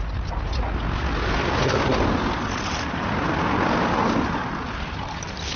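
A vehicle passing in the street, its noise swelling and fading over a few seconds above a steady low traffic rumble.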